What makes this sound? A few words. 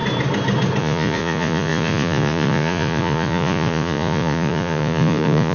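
motor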